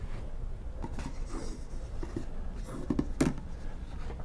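Cardboard Blu-ray box set packaging being handled and turned over: a few brief scrapes and rustles of card against card and cloth.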